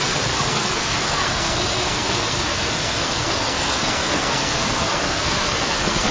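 Steady rush of a waterfall.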